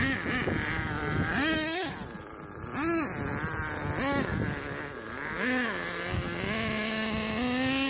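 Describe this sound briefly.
HPI Savage XL radio-controlled monster truck's engine revving up and down over and over as it is driven over rocky sand.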